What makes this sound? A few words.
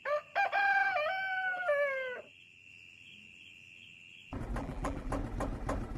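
rooster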